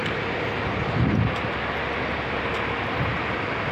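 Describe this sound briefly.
Bus engines running in a bus yard, a steady drone.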